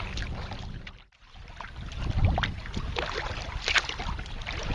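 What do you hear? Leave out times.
Sea kayak paddle strokes splashing, with water lapping against the hull.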